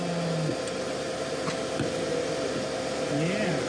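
Steady blower-like hum with a faint steady tone, broken by two light knocks about two seconds in.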